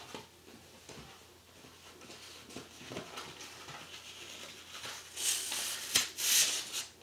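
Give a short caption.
Nylon tights rustling softly as they are handled and gathered up.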